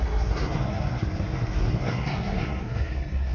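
Bus engine running with a steady low rumble, the sound of heavy traffic at a bus stand.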